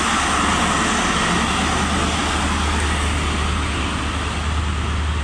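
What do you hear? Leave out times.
Class 43 HST power car passing close and drawing away, its MTU V16 diesel engine running with a steady low drone over the rumble of wheels on rail.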